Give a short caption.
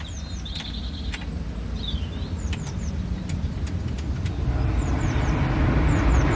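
Small birds chirping repeatedly.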